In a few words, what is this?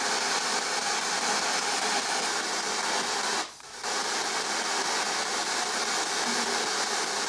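spirit box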